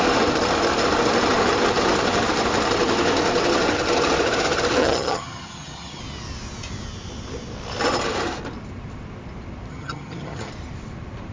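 Power drill driving a three-inch hole saw through a steel fender, cutting steadily until it stops about five seconds in. A brief burst of noise follows a few seconds later.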